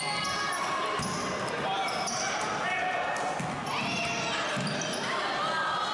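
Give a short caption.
A basketball being dribbled on a hardwood gym floor during a youth game, with many voices talking and calling out over it in a large gymnasium.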